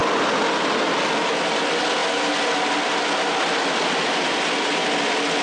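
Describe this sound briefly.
Loud, steady roar of many racing engines running together with no break.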